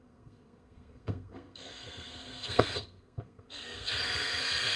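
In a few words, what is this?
cordless drill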